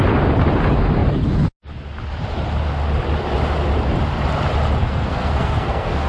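Bass boat running fast: a steady low outboard motor drone under heavy wind rush on the microphone and the hiss of water churned up in the wake. The sound drops out for an instant just under two seconds in, then carries on.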